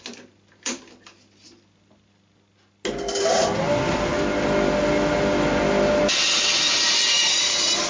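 A few light clicks and knocks, then an Elektra Beckum band saw switches on suddenly about two and a half seconds in and runs steadily. In the last seconds it turns hissier as the blade rips a wooden board lengthwise.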